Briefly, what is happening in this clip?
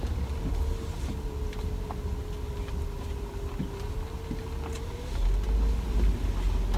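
Car driving with the driver's window open: a low engine and road rumble with a steady hum that wavers in pitch.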